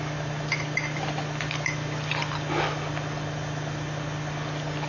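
A man eating a forkful of tater-tot casserole: a few small clicks of the fork in the first two seconds, then quiet chewing, over a steady low hum.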